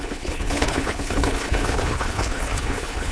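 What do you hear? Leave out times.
Mountain bike riding down a rough rocky trail: a steady rush of tyre and trail noise with frequent clicks and rattles from the bike over the rocks, and low rumbling surges now and then.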